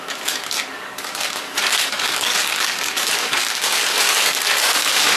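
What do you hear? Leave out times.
Clear plastic bag crinkling as hands work it around a handheld object.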